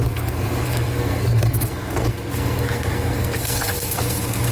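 Steel spoon clinking and scraping against a steel bowl while mashing boiled potatoes, then a ladle scraping in a steel kadhai, with a cluster of louder knocks about one and a half seconds in, over a steady low hum.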